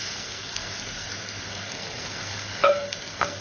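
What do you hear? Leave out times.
Chickpea-flour batter and diced courgette frying in oil in a non-stick pan: a steady sizzle. A wooden spoon stirs and spreads the batter.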